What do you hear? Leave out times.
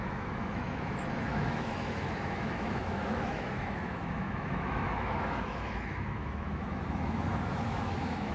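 Steady road and engine noise of a moving car heard from inside its cabin: a heavy, even low rumble of tyres and engine with no sudden events.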